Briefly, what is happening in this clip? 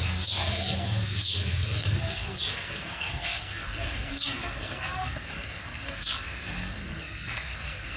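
Birds chirping.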